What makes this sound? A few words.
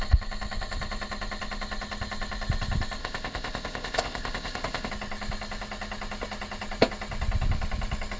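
fuel pump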